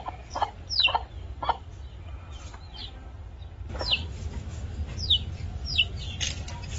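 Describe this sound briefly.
Free-range chickens clucking.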